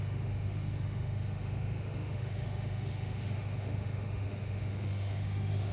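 Steady low machine hum, with a few faint short chirps from birds.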